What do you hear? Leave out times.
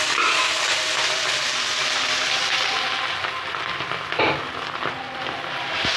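Cooked rice with peas and carrots sizzling in hot ghee in a nonstick kadai while a steel spatula stirs and tosses it, with a few sharp knocks of the spatula against the pan.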